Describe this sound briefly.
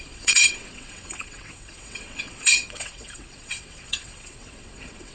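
Metal spoons and forks clinking against ceramic dinner plates while eating.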